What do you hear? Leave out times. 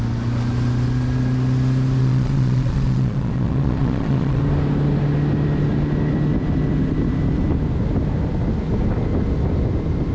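Outboard motor of a small fishing boat running under way.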